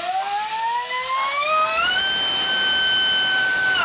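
Dr Mad Thrust 2870 3000 kV inrunner brushless motor driving a 4.1 by 4.1 inch TGS propeller on a 5-cell battery, run up for a thrust test. Its whine rises over about two seconds and holds steady at full throttle over rushing prop noise, then falls away as it spools down near the end.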